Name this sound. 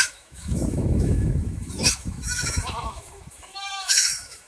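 goat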